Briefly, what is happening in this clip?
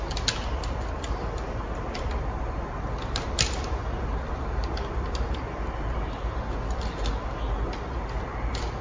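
Light, irregular tapping of fingers on the rim of a small wire-mesh sieve, shaking icing sugar through it.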